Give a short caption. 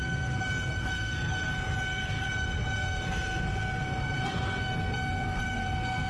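Electric commuter train approaching with a steady low rumble.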